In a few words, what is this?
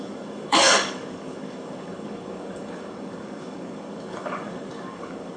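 cough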